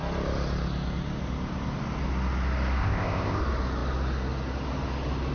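Road traffic, with a motor vehicle's low rumble swelling about one and a half seconds in and easing near the end.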